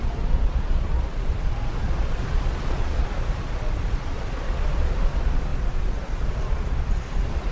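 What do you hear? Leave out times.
Small ocean waves breaking and washing up a sand beach in a steady hiss, with wind rumbling on the microphone and faint voices of beachgoers.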